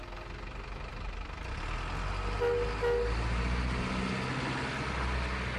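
Radio-controlled truck wading through muddy water with a steady low engine rumble and splashing, and two short horn toots close together just under halfway through.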